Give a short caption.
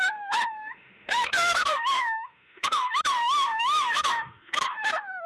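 Chihuahua puppy howling: four long howls in a row.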